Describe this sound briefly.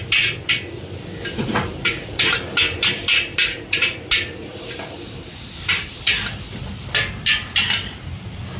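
A metal spatula scraping and clanging in a wok in a long run of sharp strokes as fried koay teow is tossed and scooped out.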